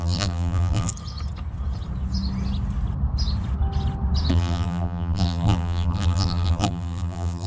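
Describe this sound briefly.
Small birds chirping over and over, short quick calls, above a steady low rumble, with a few sharp small clicks from wires being handled.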